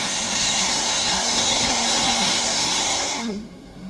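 Small benchtop CNC lathe running, with a steady whirring hiss, as a boring bar finishes the end of the M20 thread bore in an aluminium part. About three and a half seconds in the hiss cuts off and the DC spindle motor winds down with a falling whine.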